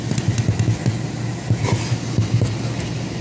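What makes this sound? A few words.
cat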